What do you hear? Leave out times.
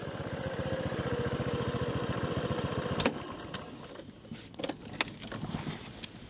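Motor scooter engine running steadily under way.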